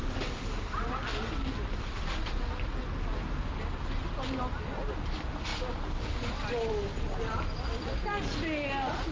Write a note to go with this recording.
a small weekly market recorded in the morning time, project: :resonanzen - neanderland soundmap nrw: social ambiences/ listen to the people - in & outdoor nearfield recordings